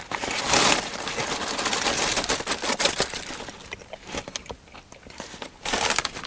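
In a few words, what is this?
paper wrapping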